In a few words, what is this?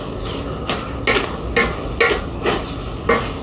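spatula and pan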